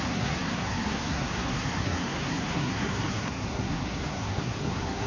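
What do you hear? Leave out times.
Waterfall water rushing steadily over rock ledges and rapids, a continuous even noise.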